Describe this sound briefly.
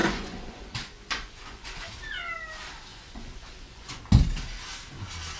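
Polystyrene packing pieces and cardboard from a dishwasher being handled and carried: rustling, clicks and knocks.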